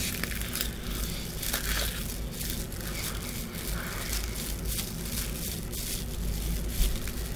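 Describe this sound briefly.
Plastic cling film crinkling and crackling as it is pulled and crumpled over a face, a dense run of short crackles.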